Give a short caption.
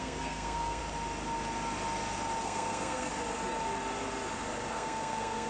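MTR M-Train electric multiple unit standing at the platform behind the screen doors, its equipment giving a steady high whine over a loud low rumble.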